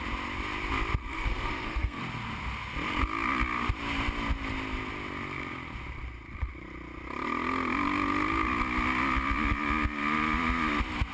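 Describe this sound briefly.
Motocross bike engine at racing speed, heard from a camera mounted on the bike. It revs hard and its pitch climbs again and again as it shifts up through the gears.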